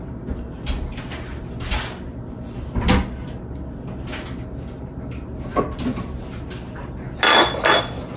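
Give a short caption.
Kitchen utensils and dishes clinking while a cake is being made: light scattered clicks.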